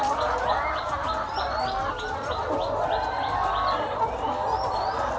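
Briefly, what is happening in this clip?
A large flock of caged laying hens clucking and calling all at once, a dense, continuous din of overlapping calls.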